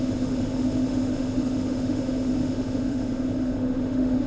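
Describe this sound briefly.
Inside a Roslagsbanan X10p electric commuter train standing at a station.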